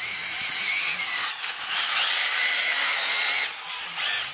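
ARRMA Felony RC car with a big pinion gear, its brushless electric motor whining under throttle while the tyres slide on the asphalt in a drift. The whine rises and falls in pitch and cuts out twice about four seconds in as the throttle is let off.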